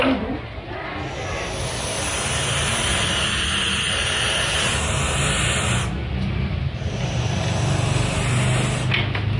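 Barn owlets hissing in long defensive bouts as they are approached, with a short break about five and a half seconds in. A low steady hum runs underneath, and there are a few light knocks at the start and near the end.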